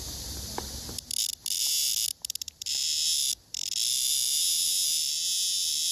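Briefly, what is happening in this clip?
Male blackish cicada (Cryptotympana atrata) held in the hand, buzzing loudly and high-pitched.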